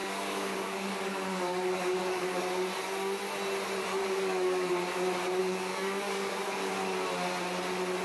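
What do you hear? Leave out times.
2005 Bissell CleanView Revolution Deluxe upright vacuum cleaner running steadily while it is pushed back and forth over a rug, its motor hum wavering slightly in pitch with each stroke.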